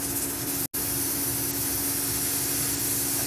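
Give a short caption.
Rui fish and potato curry boiling hard in a pan on a gas stove: a steady hissing, bubbling rush with a faint steady hum underneath.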